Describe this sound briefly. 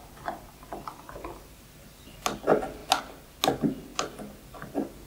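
Small flat-blade screwdriver turning screws on the wire terminals inside a plastic soldering-iron handle.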